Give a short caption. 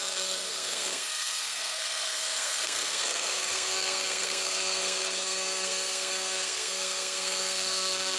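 Arbortech Power Chisel, an angle-grinder-driven reciprocating carving chisel, running steadily with a steady motor hum while its V-chisel blade cuts a lettering groove into wood.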